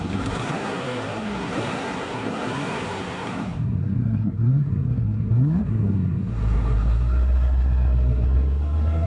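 Mercedes-Benz 300SEL 6.3's 6.3-litre overhead-cam V8 starting and being revved: its pitch rises and falls several times, then it settles into a steady deep note for the last few seconds.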